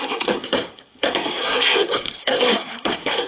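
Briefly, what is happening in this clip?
Small flashlight being rolled and scraped across the bottom of a wooden drawer, in stretches of rubbing with several sharp knocks against the wood.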